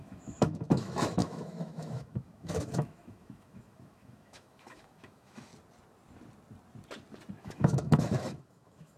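Bike wheels rolling and rattling over concrete close by, in two loud bursts of rumble and clatter, about half a second in and again near the end, with scattered clicks between.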